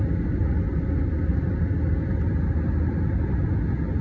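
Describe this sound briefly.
Airbus A320's IAE V2527-A5 turbofan engines at climb power, heard inside the cabin over the wing: a steady low rumble with a steady hum above it, unchanging throughout.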